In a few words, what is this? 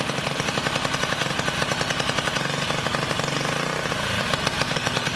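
minibike engine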